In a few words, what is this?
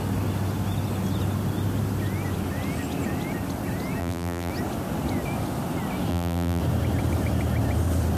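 wind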